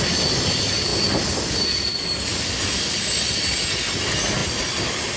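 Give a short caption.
Covered hopper cars of a freight sand train rolling past steadily, with intermittent high-pitched wheel squeal from the passing wheels.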